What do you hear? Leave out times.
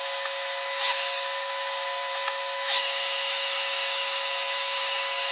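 Metal lathe drilling out a steel stub shaft held in its chuck, with a steady machine whine throughout.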